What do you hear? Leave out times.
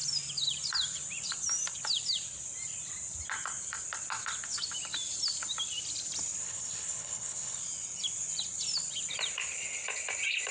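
Natural ambience: wild birds giving many short calls that sweep down in pitch, over a steady high-pitched insect drone, with scattered sharp clicks.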